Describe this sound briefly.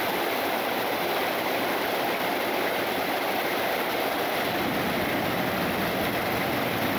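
Fast-flowing river rushing over rocks and rapids below a low waterfall: a steady rush of water.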